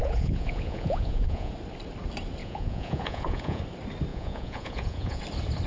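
Kayak paddle dipping and splashing in the river for the first second or so, then softer water lapping against the kayak's hull with a few small clicks and taps.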